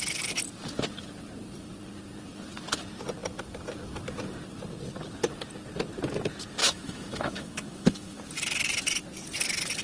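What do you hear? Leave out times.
Small metallic clicks, taps and rattles of copper plumbing pipe, elbow fittings and binding wire being handled and fitted together on a workbench.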